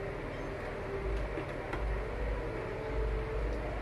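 Steady low rumble of kitchen background noise around a lit gas stove, growing heavier about a second in.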